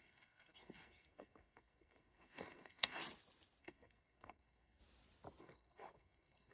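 Rustling in dry leaves and forest undergrowth, with scattered twig snaps and light knocks as sticks are handled. The sharpest snap comes about three seconds in.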